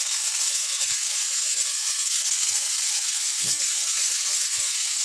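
Minced beef and pork with chopped onions sizzling steadily in a hot non-stick frying pan, a splash of red wine just added, while a wooden spatula stirs through it with scattered soft knocks and scrapes against the pan.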